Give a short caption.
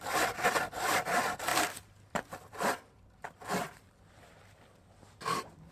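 Bucksaw cutting through a log in rapid back-and-forth rasping strokes.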